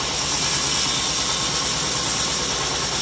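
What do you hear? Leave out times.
Homemade engine-driven band saw running steadily as a mahogany log is pushed through the blade.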